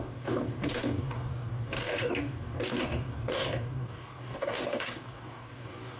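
Screws being turned out of a Hanssem rain-shower mixer body with a hand screwdriver: several short rasping, clicking bursts of metal on metal.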